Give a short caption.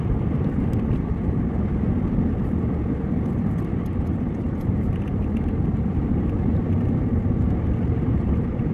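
Steady low road and engine rumble heard inside a Subaru's cabin while driving on a snowy highway.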